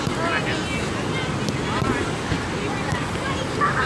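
Three sharp thuds of a soccer ball being struck during shooting practice: one just after the start, the loudest about two seconds in, and another just past three seconds. Faint voices can be heard in the background.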